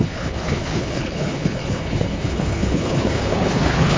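Passenger coaches of the KA Jakatingkir train rolling slowly past close by, with wheels clacking irregularly over the rail joints in the first couple of seconds. A steady low hum then grows louder near the end.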